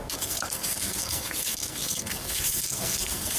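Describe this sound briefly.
Crisp rustling and crackling of grass, in irregular bursts, as a cat moves and pounces at a strap dragged through it.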